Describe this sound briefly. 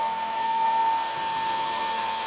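Hand-held hair dryer running steadily, a rush of air with a steady whine, drying the crackle-finish coat on a ceramic piece.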